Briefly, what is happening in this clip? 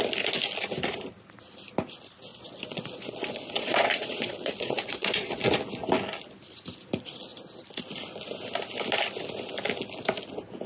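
Hands squeezing and crushing crunchy reformed chalk blocks in an irregular run of dry crunches and crumbling, with a sharp crack here and there.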